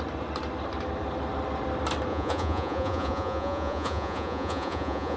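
Fishing boat's diesel engine running steadily, an even mechanical hum, with a couple of sharp clicks about two and four seconds in.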